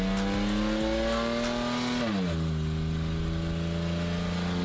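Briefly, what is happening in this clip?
Engine of a replica Lamborghini accelerating hard.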